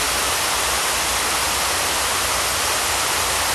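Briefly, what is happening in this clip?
Artificial waterfall, a sheet of water falling from a wall-top ledge into a pool, with a fountain jet splashing beside it: a steady, unbroken rush of falling and splashing water.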